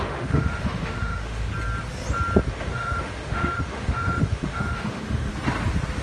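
A heavy vehicle's reversing alarm beeping, about eight evenly spaced high beeps less than a second apart that stop a little after four and a half seconds in, over a low engine rumble and scattered knocks.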